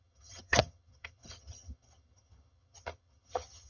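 Pokémon trading cards being handled and slid over one another as a freshly opened pack is shuffled through, in short rustles and flicks, with a sharp snap a little under a second in.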